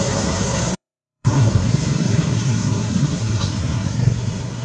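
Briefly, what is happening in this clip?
Steady low rumbling outdoor background noise.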